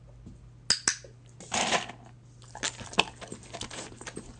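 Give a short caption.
A large black dog moving about right by the camera on a wooden floor and settling down: two sharp knocks, a loud rustle.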